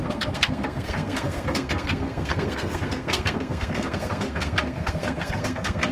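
Stone flour mill (chakki) running: a steady low rumble with rapid, irregular clicking as the grain feeds through.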